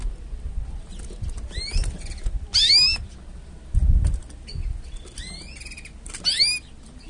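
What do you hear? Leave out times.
Canaries calling.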